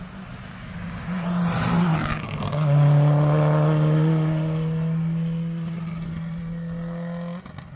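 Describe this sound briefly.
Rally cars running flat out past the stage at high revs.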